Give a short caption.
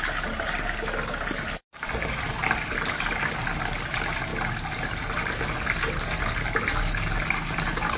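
Cement tabletop waterfall fountain running: a thin stream of water pours from a tilted pot into a bowl and trickles down into a pebble basin, a steady splashing trickle.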